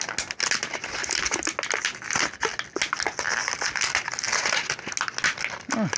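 Thin clear plastic blister tray crinkling and crackling, with many sharp irregular clicks, as a small action figure is worked loose from it by hand.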